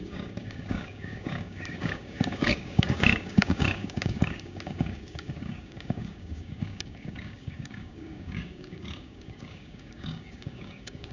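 Hoofbeats of a ridden horse on a sand arena: a quick run of strikes, loudest between about one and a half and four and a half seconds in, then softer footfalls.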